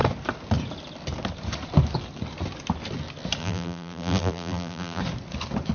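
Hooves of laden pack animals clip-clopping on a cobbled stone path as two of them walk past: an irregular string of sharp hoof knocks.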